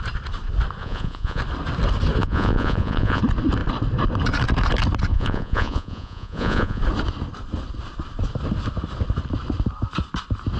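Footsteps crunching and scraping on glacier ice in an irregular walking rhythm, over a steady low rumble.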